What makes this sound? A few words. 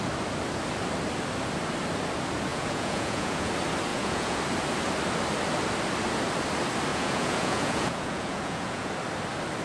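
ocean surf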